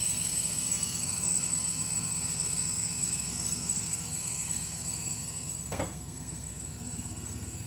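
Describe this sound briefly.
Chevy Caprice Classic engine being started after storage.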